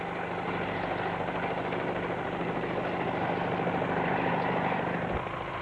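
Helicopter's rotor and engine running steadily, a rushing noise with a low steady drone; it grows louder toward the middle and eases off again near the end.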